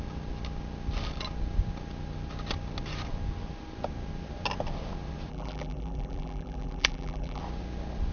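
Handling noise of a muzzle-loading carbine being readied to fire: a steady low rumble of the camera rubbing against clothing, with a handful of light clicks and knocks and one sharp click near the end.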